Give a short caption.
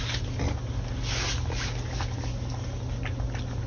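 A litter of beagle puppies eating a wet mash of ground dog food and goat's milk from a metal pan: small irregular lapping and smacking clicks, over a low steady hum.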